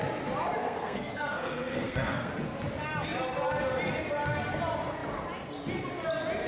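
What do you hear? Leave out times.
Basketball dribbled on a hardwood gym floor, with sneakers squeaking and indistinct voices of players and spectators, all echoing in a large gym.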